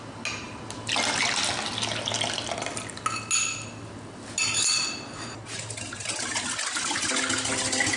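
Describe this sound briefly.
A wire whisk beating a runny egg batter in a glass bowl.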